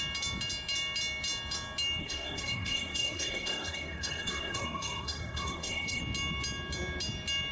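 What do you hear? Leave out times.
Two mechanical railroad-crossing bells, a Western Cullen Hayes and a Safetran, ringing with fast even strokes as the crossing activates. The Safetran bell is worn and struggles while the gates lower.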